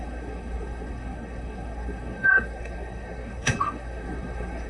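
Small metal clinks from hand tools and parts being worked on a Honda CB900 carburetor: a short ringing tink about two and a half seconds in, then a sharp click with a brief ring about a second later, over a steady low hum.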